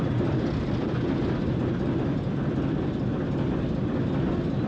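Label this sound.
diesel locomotive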